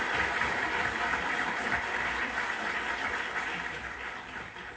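Theatre audience applauding, swelling up at the start and slowly dying away near the end.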